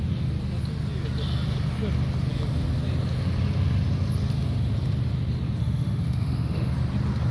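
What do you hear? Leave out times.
Steady low rumble of street traffic and idling vehicle engines, with wind on the microphone.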